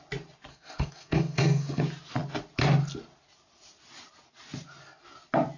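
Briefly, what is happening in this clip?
Hands slapping and pressing a ball of soft pişi dough flat on a kitchen counter.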